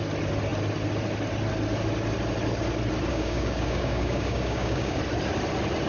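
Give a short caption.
Bus engine and road noise heard from inside the cabin, running steadily on a winding hill road.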